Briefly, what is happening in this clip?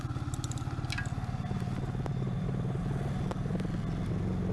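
A 2007 Yamaha Vixion's 150 cc single-cylinder engine running while the bike is ridden slowly at low revs. Its pitch rises and falls a few times with the throttle.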